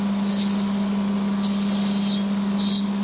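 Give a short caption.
Electric motor of a lapidary cutting and grinding machine running with a steady hum.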